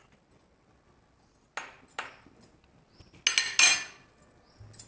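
A metal spoon clinking on a glass and a plate: a few light taps from about two seconds in, then a louder clatter as the spoon is set down on the plate.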